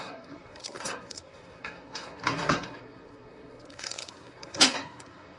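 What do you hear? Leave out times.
Steel roller chain rattling and clinking as it is handled and laid on a steel workbench.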